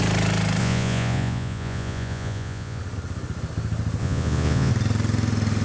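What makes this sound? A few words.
ATV engine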